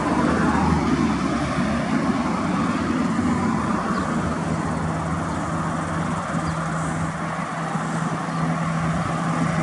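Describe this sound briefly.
Road traffic passing close by, cars and a truck, over the engine of a diesel freight locomotive approaching slowly.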